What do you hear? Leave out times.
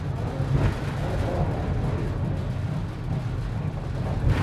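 1900-built funicular car running down its rails.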